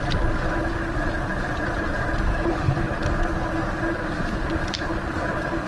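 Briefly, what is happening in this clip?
Steady rush of wind on the camera's microphone and road-bike tyres on wet tarmac while coasting downhill, with a few light clicks now and then.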